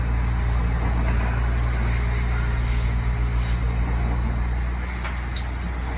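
Cab sound of a 1928 Kawasaki-built wooden streetcar with nose-suspended traction motors running slowly on street track: a steady low drone from the tram's drive and running gear that drops in level about five seconds in.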